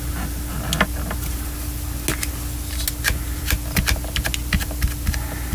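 Light plastic clicks and taps from small Catherine Pooler ink pad cases being handled and opened, coming at irregular intervals, with one sharper tap about two seconds in.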